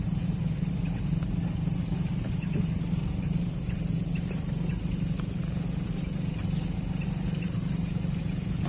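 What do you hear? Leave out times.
Steady outdoor field ambience: a high insect drone over a low rumble.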